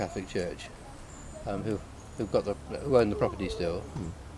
Walk Three: Convent and Catholic Church